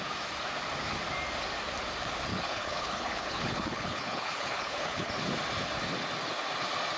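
DB Class V 65 diesel locomotive running as it hauls a train of vintage coaches slowly away, with a steady engine sound throughout.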